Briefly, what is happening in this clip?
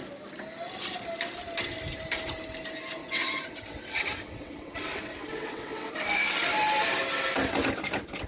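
Level-crossing barrier rising.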